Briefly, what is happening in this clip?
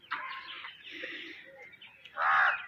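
Crows cawing: a few faint caws.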